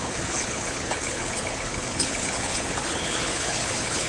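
Steady outdoor street noise: a low rumble, like traffic or an idling engine, with a few faint clicks.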